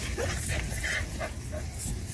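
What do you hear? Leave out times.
Hunting dog panting, faint and irregular, with its head down in an armadillo burrow, along with a few soft short sounds.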